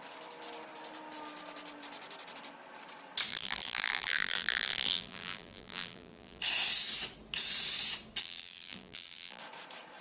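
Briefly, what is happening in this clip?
Aerosol spray paint can.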